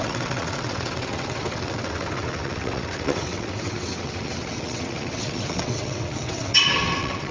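A machine runs steadily with an engine-like hum. About seven seconds in comes a single sharp metal clang that rings on briefly.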